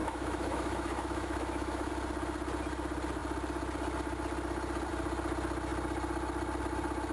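Plymouth switcher locomotive's engine idling, a steady hum with a fast even throb and a low rumble underneath.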